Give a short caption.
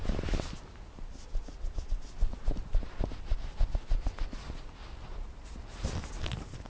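Close-miked handling of a foam brain model as acupuncture needles are pushed into it: irregular soft taps, clicks and scratchy rubbing of fingers and needles on the foam, in clusters.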